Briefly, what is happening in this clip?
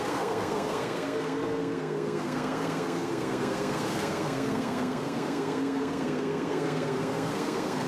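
Several IMCA modified race cars' V8 engines running at once on a dirt oval, their overlapping pitches rising and falling as the cars circle the track.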